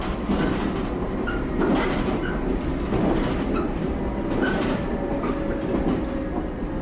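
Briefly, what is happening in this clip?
Interior running sound of a JR Kyushu 713 series electric multiple unit: the motor and gear whine slides steadily down in pitch as the train slows. Wheels click over rail joints above a low rumble.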